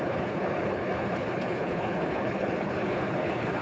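Steady engine noise of a Boeing 747-400 taxiing, its Rolls-Royce RB211 turbofans heard from inside the cabin as an even, unbroken roar.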